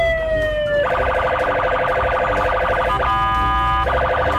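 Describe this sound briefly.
Police patrol car siren.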